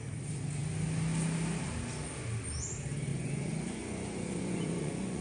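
A motor vehicle's engine running, a low hum whose pitch rises and shifts as it revs.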